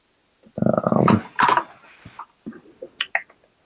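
Computer keyboard keystrokes and clicks, coming and going in short scattered bursts: a quick cluster about a second in, a few sharp clicks later, and one more sharp click near the end.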